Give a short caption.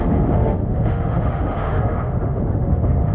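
Wind from a paraglider's flight rushing over the camera's microphone: a loud, steady rush that swells and eases.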